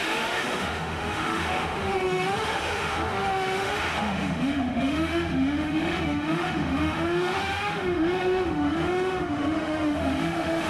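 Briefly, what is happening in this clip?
Off-road trophy truck engine revving up and down over and over during a burnout.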